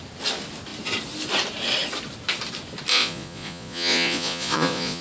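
Zeikos Pro Series tripod being handled fully extended: scattered light clicks and rustling, with two sharper knocks about two and a half and four and a half seconds in.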